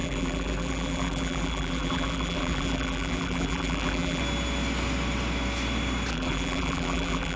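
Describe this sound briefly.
Fire engine's diesel engine running at the scene, an even, unbroken drone.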